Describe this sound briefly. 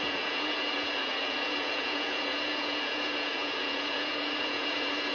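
Hydraulic pump of an RC Liebherr 926 model excavator running with a steady whine while the boom lifts a model roller on chains.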